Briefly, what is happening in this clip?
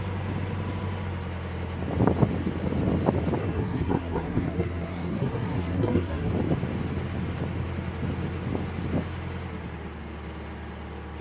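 Narrowboat's inboard diesel engine running steadily under way.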